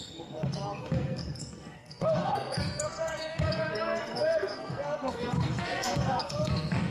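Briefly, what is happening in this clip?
A basketball bouncing on a wooden court amid players' and spectators' shouts and calls, all echoing in a large sports hall.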